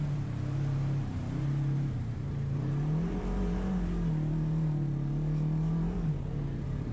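Side-by-side UTV's engine running under load as heard from inside the cab, revving up about three seconds in, holding the higher revs for a few seconds, then dropping back.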